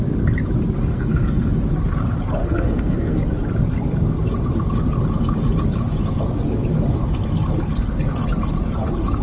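Swimming-pool water trickling and lapping steadily, with small splashes and bubbles breaking the surface.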